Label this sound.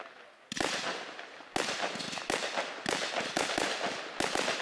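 fireworks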